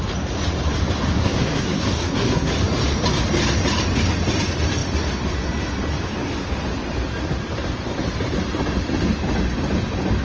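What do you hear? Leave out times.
A diesel freight locomotive passes close by with a deep engine rumble.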